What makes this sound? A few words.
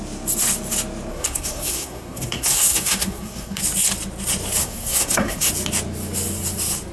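tyre repair tool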